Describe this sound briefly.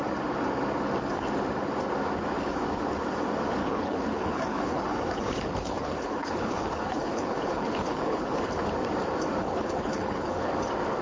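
Car driving, heard from inside the cabin.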